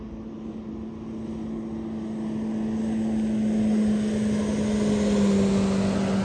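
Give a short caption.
Motorboat passing by on the water.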